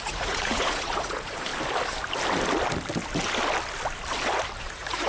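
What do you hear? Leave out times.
Wind and small wind-driven waves lapping against a canoe and a sand shore, as soft swishes that rise and fall irregularly.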